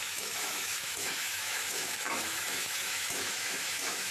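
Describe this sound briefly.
Potato sticks sizzling as they fry in oil in a steel kadai, with a spatula repeatedly scraping and stirring them against the pan.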